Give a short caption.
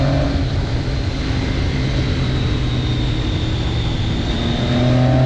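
Triumph Daytona 675 sport bike's inline three-cylinder engine under way.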